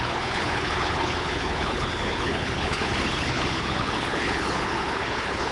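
Scania semi-truck hauling a shipping container driving past, its diesel engine running with steady road noise and a low hum.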